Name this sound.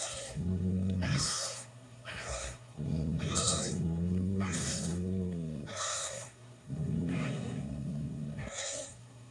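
kitten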